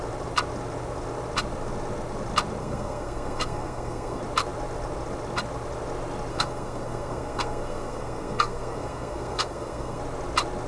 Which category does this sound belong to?
Sound effects > Objects / House appliances